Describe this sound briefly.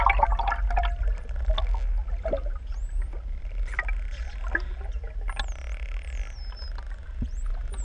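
Pantropical spotted dolphins whistling and clicking underwater.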